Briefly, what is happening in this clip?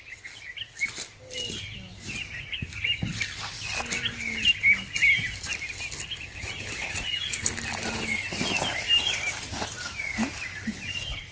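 Small birds chirping and twittering steadily.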